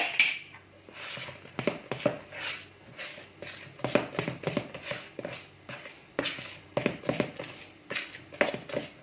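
Spoon beating thick flour-and-milk dough in a plastic mixing bowl: runs of quick knocking and scraping strokes, with a louder scrape at the start.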